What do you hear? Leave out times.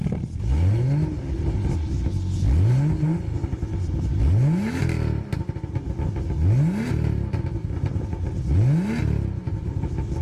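BMW M2 F87's 3.0-litre twin-turbo inline-six through an Armytrix valvetronic turbo-back exhaust, flaring up and settling into a steady idle.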